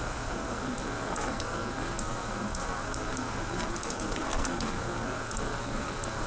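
Scattered light clicks of a computer keyboard and mouse, irregular and thickest a few seconds in, over a steady background hiss.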